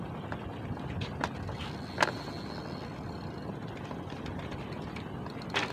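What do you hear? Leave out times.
Spinning reel's drag giving a steady high whine as a big fish pulls line against a hard-bent rod.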